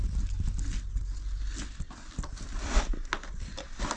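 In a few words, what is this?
rooster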